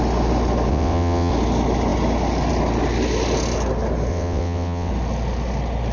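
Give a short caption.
Tractor diesel engine running steadily under load while pulling a super seeder.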